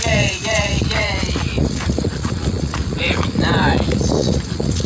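A corgi whining in short, falling cries: a cluster near the start and more around the middle. Footsteps patter on the asphalt underneath.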